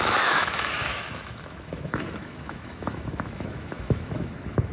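Fireworks going off: a loud crackling, hissing burst in the first second, then scattered sharp bangs and pops.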